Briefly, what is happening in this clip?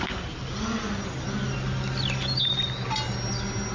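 A few light metallic clicks and clinks as small metal camping gear is handled beside a gas canister stove, over a steady low hum.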